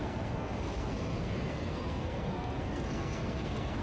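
Steady low rumbling rush of water pouring through a dam's open spillway gates and churning in the tailwater.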